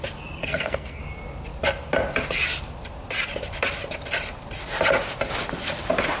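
Wooden paint stirrer stirring paint and thinner in a plastic mixing bucket, scraping and knocking irregularly against the sides and bottom.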